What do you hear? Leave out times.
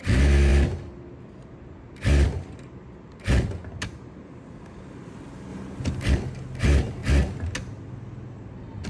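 Industrial flatbed sewing machine stitching in short bursts, a few stitches at a time with pauses between.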